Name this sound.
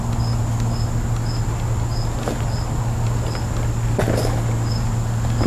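cricket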